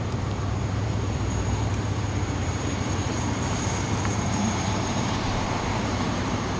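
Steady low rumble of vehicle traffic under the even hiss of gentle rain, with a thin high whine over it.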